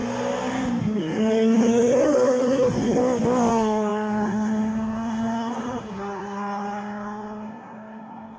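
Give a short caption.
Historic rally car engine revving hard along the stage.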